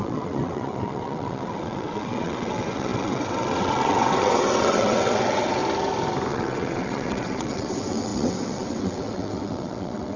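A Class 321 electric multiple unit running along the platform. Its running noise swells to its loudest about halfway through, then eases, with a quick run of clicks from the wheels over rail joints a little after the middle.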